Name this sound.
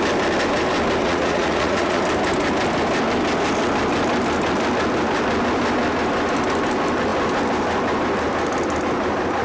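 tractor engine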